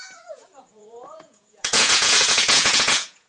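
A string of firecrackers going off in a dense, rapid crackle of pops for about a second and a half, followed by one more short burst just before the end.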